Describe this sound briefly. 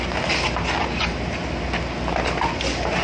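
Light clicks and taps of a plastic spring airsoft pistol and its magazine being handled and lifted out of their box.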